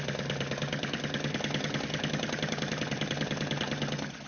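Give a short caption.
Model flame eater (vacuum) engine built as a Lanz Bulldog running steadily with a fast, even clatter, belt-driving a model Stuart oil field pump and a small generator.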